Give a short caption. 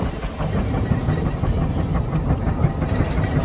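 Case 150 steam traction engine working under heavy load pulling a gang plow.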